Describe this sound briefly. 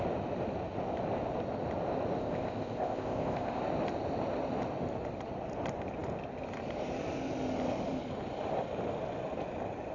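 Riding noise from a bicycle-mounted camera in city traffic.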